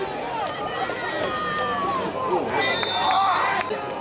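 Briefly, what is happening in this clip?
Spectators chatting and calling out over one another in the stands of a football game.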